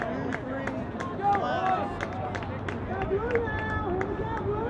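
Players and spectators shouting across an outdoor lacrosse field during play, several voices calling over each other, with repeated sharp clicks throughout.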